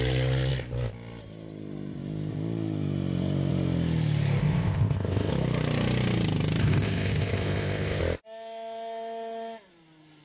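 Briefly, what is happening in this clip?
Racing quad bike engines revving hard up a hill and passing close by, in several short clips joined by abrupt cuts. The pitch climbs through each gear and drops at the shifts.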